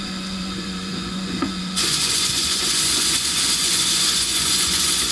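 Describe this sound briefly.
Blast gun in a sandblasting cabinet spraying abrasive at a small brass clock winder.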